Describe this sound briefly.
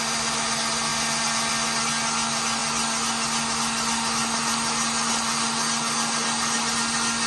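Handheld heat gun running steadily, its fan motor humming and blowing hot air to shrink and conform vinyl wrap over a curved trim piece.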